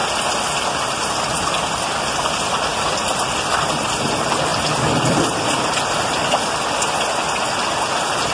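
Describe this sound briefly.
Steady rain falling during a thunderstorm, an even hiss.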